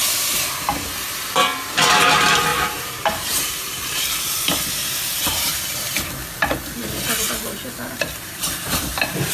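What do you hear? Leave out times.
Pieces of raw beef sizzling in hot oil with fried onions and ginger-garlic paste in a metal pot. A spatula stirs them, scraping and knocking against the pot.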